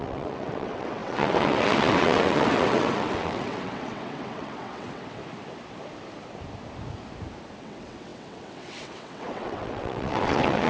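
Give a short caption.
Sea waves breaking on a rocky shore.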